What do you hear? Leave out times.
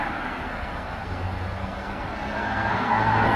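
Cars driving past one after another: three passes that each swell and fade, with a low engine hum under the tyre noise.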